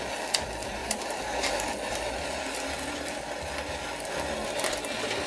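Handheld blowtorch flame hissing steadily as it is played into a small metal saucepan holding an egg, with a few faint clicks.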